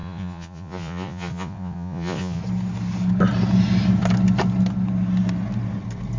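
A 1987 Chevy S10 pickup's engine idling steadily, heard from inside the cab, a little louder from about three seconds in, with scattered light clicks and knocks.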